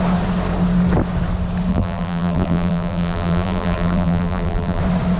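Suzuki four-stroke outboard running at a steady cruising speed as the skiff moves across the water, a steady hum with wind rushing over the microphone.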